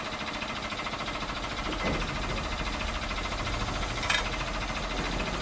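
A motorised construction machine running with a steady, rapid rattle. There is a knock about one and a half seconds in and a sharper one about four seconds in.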